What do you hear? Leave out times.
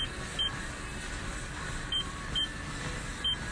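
Treadmill running steadily, its motor and belt making a constant whir.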